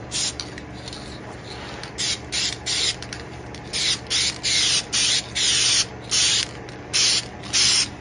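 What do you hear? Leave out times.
Aerosol spray-paint can hissing in many short bursts as silver paint is sprayed onto a car grille.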